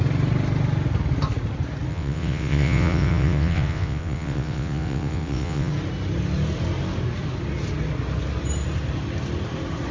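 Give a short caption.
Street traffic running close by, motor vehicles and motorbikes making a steady low rumble, with a few faint clicks over it.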